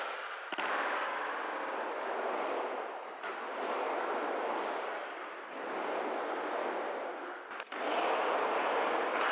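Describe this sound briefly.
Skateboard wheels rolling on a wooden mini ramp: a loud rolling roar that swells and fades with each pass across the ramp, broken by sharp clacks and knocks of the board and trucks hitting the ramp.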